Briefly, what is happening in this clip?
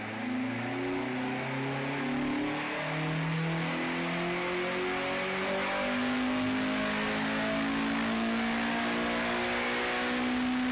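Honda B18C four-cylinder of a DC2 Integra Type R, breathing through a cold air intake, 4-1 manifold, decat and Tanabe Concept G exhaust, pulling at full throttle on a rolling-road dyno.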